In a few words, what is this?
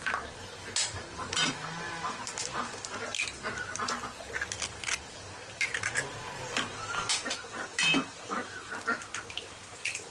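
duck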